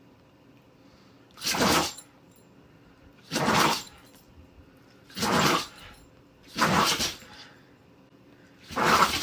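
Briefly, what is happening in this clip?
A dog sneezing over and over.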